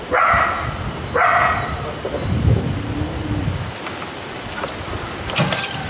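A dog barking twice, about a second apart, over a steady outdoor background hiss, followed by a single sharp click near the end.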